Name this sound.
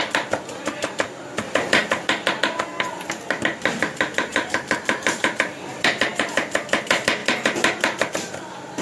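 chainsaw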